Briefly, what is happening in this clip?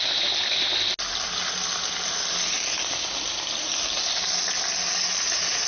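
Sliced onions and green chillies frying in oil in a small pan, a steady sizzle.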